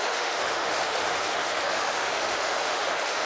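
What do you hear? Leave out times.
Steady rushing noise, like running water, holding an even level throughout, with a faint low warble beneath.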